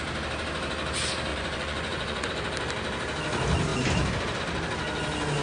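Natural-gas engine of an Autocar ACX Heil Freedom front-loader garbage truck running steadily at a low hum, with a short hiss about half a second in and a louder low rumble about three and a half seconds in.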